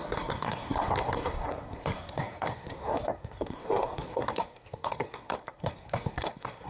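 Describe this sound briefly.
Paintball markers firing in scattered, irregular pops across the field.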